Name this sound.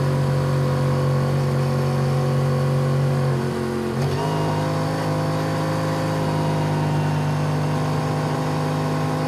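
motorcycle engine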